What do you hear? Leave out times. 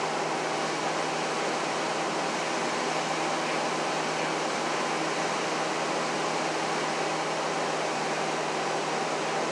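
Steady drone of a light airplane's piston engine and propeller, mixed with rushing airflow, heard inside the cockpit in flight. It holds one constant pitch and loudness, with no change in power.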